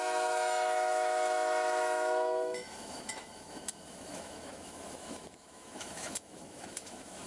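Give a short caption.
Diesel locomotive air horn, a chord of several steady tones, sounding a grade-crossing warning.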